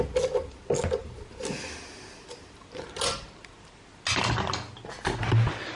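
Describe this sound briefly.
Hand tools clicking and clinking against metal in irregular bursts while a turbocharger is fastened onto the exhaust manifold.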